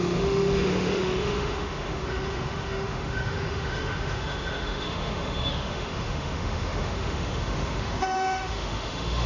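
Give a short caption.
Busy city street traffic.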